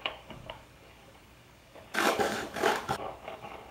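Scissors cutting through folded paper: a few faint clicks, then a crackly cut of about a second midway.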